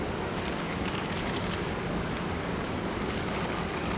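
Press photographers' camera shutters clicking in quick, scattered runs over a steady background hiss.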